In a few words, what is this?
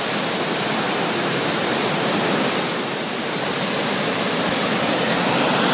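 ocean surf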